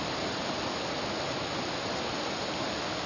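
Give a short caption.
A river's current rushing steadily.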